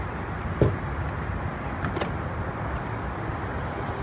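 The power liftgate of a 2017 Toyota Sequoia unlatching with a sharp clunk about a second in, then rising open with a lighter click about a second later, over steady background noise.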